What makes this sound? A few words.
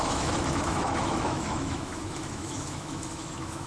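rumble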